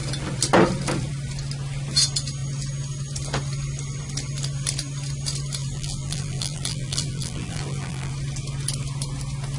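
Small metal handling sounds from a brass Kirk key lock assembly: one sharp knock as it is picked up off the table, then scattered faint clicks and ticks as its locking nut and mounting bracket are handled and tightened. A steady low hum runs underneath.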